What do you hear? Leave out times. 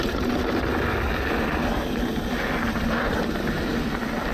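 Trek Remedy mountain bike rolling along a dirt desert trail: tyres crunching over gravel, with wind buffeting the microphone and small rattles and ticks from the bike.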